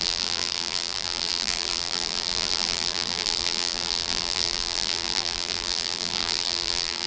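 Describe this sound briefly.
Steady rain falling: an even hiss dotted with many small drop ticks.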